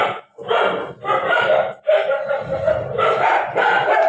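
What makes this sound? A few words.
dog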